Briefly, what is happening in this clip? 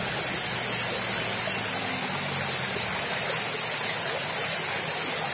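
Steady ambience of a small muddy stream: an even hiss of running water, with a steady high whine and a low hum that wavers in pitch.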